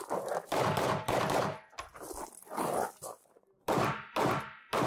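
Beretta APX A1 full-size striker-fired pistol firing a string of shots, each with a sharp crack and a fading echo. The shots come roughly half a second apart, with a short quiet gap just before four seconds in.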